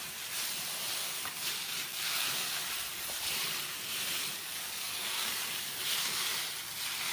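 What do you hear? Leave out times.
Hose spray nozzle hissing as it sprays water over a screen tray heaped with wet-tumbled brass cartridge cases, rinsing the soap off them. The hiss swells and dips as the spray is swept across the pile.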